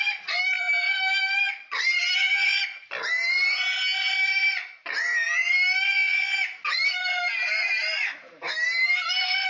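Piglet squealing in distress as it is caught and held up by a hind leg: six long, loud, high-pitched squeals in a row, each about a second and a half, with only brief breaths between them.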